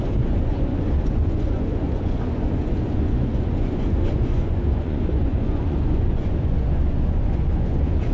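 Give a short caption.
City traffic heard from a bicycle riding on wet pavement: a steady rush of wind on the microphone mixed with tyre hiss and passing cars.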